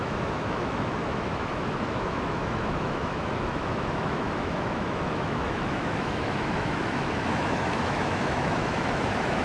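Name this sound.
river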